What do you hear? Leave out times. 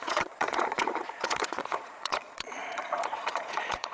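Handling noise from a handheld camera being moved about close against clothing: many irregular clicks, knocks and rustles.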